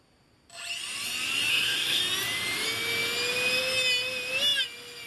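Electric ducted fan with a five-blade rotor on a brushless outrunner motor spinning up under throttle: it starts suddenly about a second in, its whine rising in pitch and then holding, with a brief wobble before the throttle is cut near the end and it winds down. With the trial balancing weight at the 6 o'clock position it sounds a little worse, a sign the fan's imbalance is getting worse.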